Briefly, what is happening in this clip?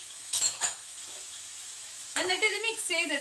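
Shredded cabbage and carrot sizzling steadily in a nonstick wok while being stir-fried.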